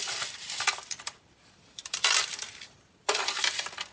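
Dry pasta and rice being scooped from a foil-lined tray and dropped into a disposable plastic glove: crinkling foil, rattling dry pasta and rustling plastic. It comes in three bursts, the loudest about two seconds in.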